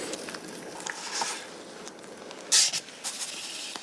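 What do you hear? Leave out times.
Close-miked food-prep sounds on a bamboo cutting board: gloved hands rubbing and handling a raw salmon fillet, knife scrapes and cuts, and the skin being peeled off an avocado.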